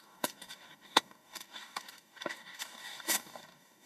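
Fingers picking and scraping at a gift's packaging: a few sharp clicks and scratches, the loudest a little over a second in, and a longer rustling scrape near the end.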